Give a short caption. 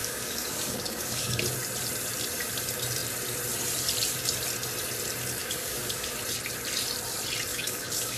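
Kitchen mixer tap running into a stainless steel sink, the stream splashing over a whole sea bream and hands as the inside of its belly is rinsed, with small irregular splashes and clicks over a steady rush of water.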